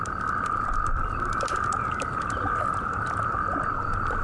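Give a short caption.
Campfire crackling.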